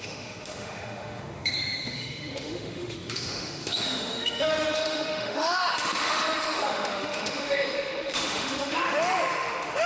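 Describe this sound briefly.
Sharp knocks of badminton rackets hitting shuttlecocks, irregular throughout, with voices and the echo of a large sports hall.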